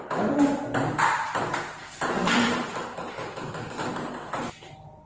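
Table tennis ball being hit back and forth, sharp hollow ticks of ball on paddle and table about twice a second at first, then sparser, with a brief pause near the end before play resumes.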